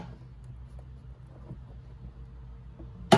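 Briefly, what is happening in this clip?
Sharp metallic knocks of hand tools on the steel frame of a kids' electric quad while a suspension bolt is being loosened.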